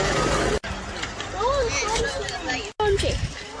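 A classic open-top sports car's engine running as it drives past close by, a low rumble that cuts off abruptly under a second in. Faint voices follow.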